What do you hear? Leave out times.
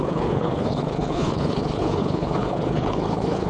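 Petrol go-kart engine heard from the driver's seat, running hard and rising and falling in pitch as the kart accelerates out of corners and lifts off into them, with a couple of brief high squeaks.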